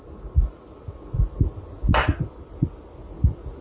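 Irregular, dull low thumps, about a dozen, with one brief scrape or clatter about two seconds in: handling bumps from a phone being moved.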